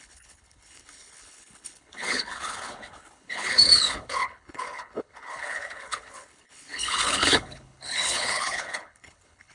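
Old, rusty sawmill log carriage being pushed along its track: about five grating strokes of metal rubbing on metal, with a short squeal in the middle.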